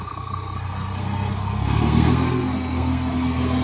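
Swaraj 744 tractor's diesel engine running as the tractor drives across the field, its note rising in pitch and getting louder about two seconds in as it speeds up.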